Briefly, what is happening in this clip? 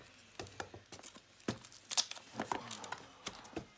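Cardboard box being slit open with a long knife and turned over on a wooden workbench: the blade scrapes along the box and its packing tape, with several sharp knocks as the box is handled and set down.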